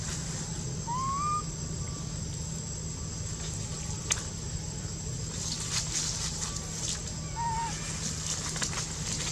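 Outdoor forest ambience with a steady low hum and soft rustles in dry leaf litter. Three short whistled calls come through, one at the start, a rising one a second or so later, and a last one about seven and a half seconds in.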